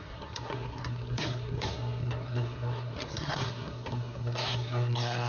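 Hard plastic parts of a top-loading washing machine knocking and clicking as they are handled and fitted into the tub, over a steady low hum. Two short rushes of hiss come near the end.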